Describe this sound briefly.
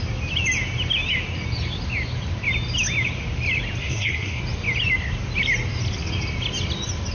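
Small birds chirping in many short calls over a steady low rumble.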